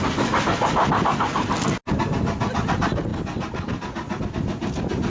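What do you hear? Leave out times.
Steam locomotive JA1271, an NZR JA class 4-8-2, working a train uphill with steady steam exhaust, hiss and rail noise.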